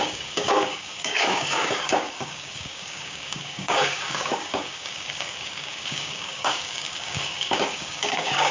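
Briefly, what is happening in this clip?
A metal spatula stirs and scrapes vermicelli upma around a metal pan in irregular strokes, with knocks against the pan, over a steady sizzle of frying as the dish finishes cooking.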